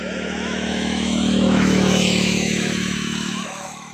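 A passing engine: a steady drone that swells to its loudest about halfway through and fades away near the end.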